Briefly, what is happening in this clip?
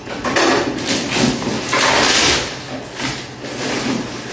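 Plastic-bagged jars rustling and scraping as they are shifted about in a cardboard box, with two louder rustles.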